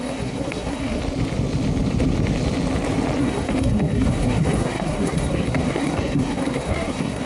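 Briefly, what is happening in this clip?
Wind buffeting the microphone over the rolling rumble of an electric unicycle on a gravel path, with a steady low hum throughout.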